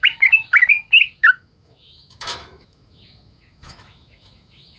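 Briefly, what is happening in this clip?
Yellow-vented bulbul (trucukan) singing in rapid runs of short, high chattering notes: three runs separated by pauses.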